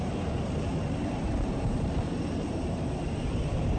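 Aircraft engines running close by: a loud, steady roar with no break.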